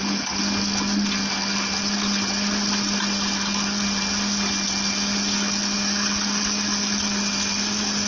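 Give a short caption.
Electric countertop blender with a glass jar blending milk, papaya, oats and ice.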